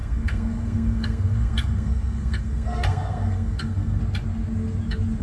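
Weight-driven 8-day movement of a 1973 Warmink Friesian tail wall clock ticking steadily, about one and a half quiet ticks a second.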